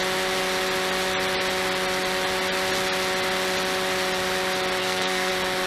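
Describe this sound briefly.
The RCTimer 5010 630KV brushless outrunner motor and propeller of an FPV delta wing, run on a 4S LiPo, whine steadily in flight. It is heard from the onboard camera with a rush of wind noise.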